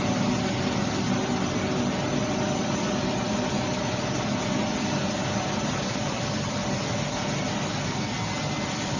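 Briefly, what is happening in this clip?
Plastic film wet pelletizing line running: a steady machinery hum and rush with several steady tones layered through it.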